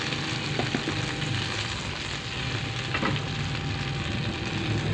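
Marinated chicken pieces sizzling steadily as they fry in a hot double-sided flip pan, with a couple of faint clicks about half a second in and again past the middle.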